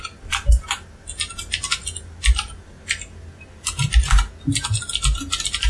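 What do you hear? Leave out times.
Typing on a computer keyboard: irregular runs of key clicks.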